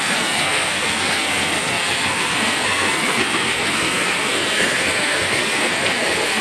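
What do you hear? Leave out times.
Waterfall pouring into a rocky pool.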